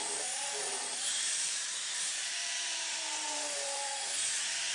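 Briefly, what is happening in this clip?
Small handheld disc sander running with a high whine while sanding an ipil-wood frame, its pitch wavering as it is pressed and moved over the wood.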